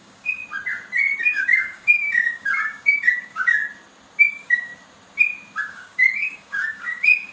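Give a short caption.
A caged yellow-vented bulbul (trucukan) singing in long runs of quick, rising and falling whistled notes.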